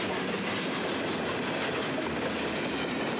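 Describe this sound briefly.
Freight cars of a passing train rolling by at close range: steady, loud noise of steel wheels running on the rails.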